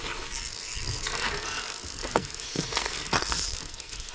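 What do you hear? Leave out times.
A hooked bass being fought on a spinning rod from a boat: water splashing around the fish and the reel working.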